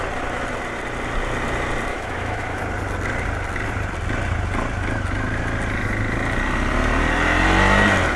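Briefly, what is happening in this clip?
Adventure motorcycle engine running under way, with wind and road rush over the microphone.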